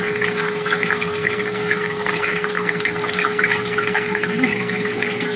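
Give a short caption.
Aquarium bubbler running.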